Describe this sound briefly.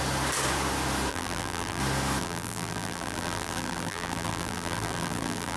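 Whiteboard being wiped clean with a duster: several short, sharp knocks and scrapes of the duster against the board.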